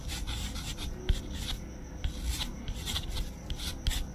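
Pen scratching on paper in quick, irregular strokes as a cursive signature is written.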